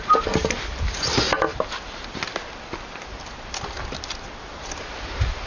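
Split firewood being handled with a hatchet: a cluster of sharp wooden knocks and clacks in the first two seconds, the loudest about one and a half seconds in, then only faint ticks. A short high whistle-like note sounds at the very start.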